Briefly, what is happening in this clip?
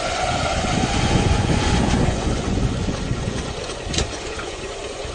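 Motorcycle engine running on the move, its pitch rising and falling with speed, under heavy wind rumble on the microphone.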